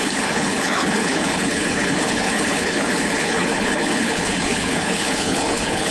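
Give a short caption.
French fries deep-frying in a wide wok of hot oil, a steady sizzle with a few light metal clinks from the wire strainer baskets.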